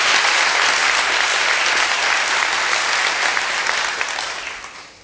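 A large auditorium audience applauding, the clapping fading away near the end.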